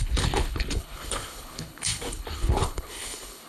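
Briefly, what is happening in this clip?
Knocks, thuds and rustling from someone moving about and handling things.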